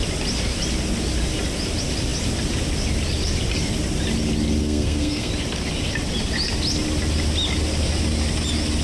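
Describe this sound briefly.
Wooden ema votive plaques on a shrine's hanging stand clattering lightly as the wind sways them.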